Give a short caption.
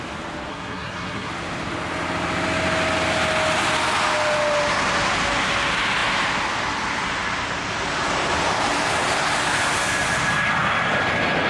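Jet airliner's engines passing by.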